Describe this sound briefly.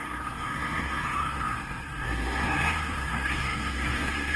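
Modified 2006 Ski-Doo Tundra snowmobile engine running under load through deep powder, its pitch rising and falling with the throttle.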